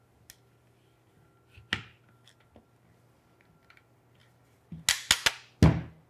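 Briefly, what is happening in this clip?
Light clicks and knocks from a Peak Design Travel Tripod being handled as its center column is slid back into the hub.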